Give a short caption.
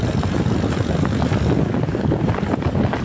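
Steady road noise of a motorcycle ride.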